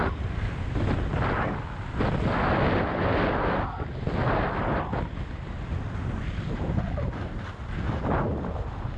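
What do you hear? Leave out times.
Wind buffeting a helmet camera's microphone as the skier runs fast down the slope, a loud rushing noise that swells and dips in gusts.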